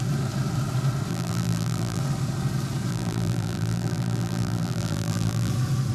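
Steady motor hum from a Pit Boss pellet grill running with its lid open, the grill's fan droning at an even pitch.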